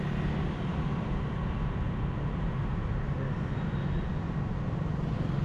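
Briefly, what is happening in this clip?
Steady engine and road noise from riding a motorbike through busy street traffic, with other scooters passing.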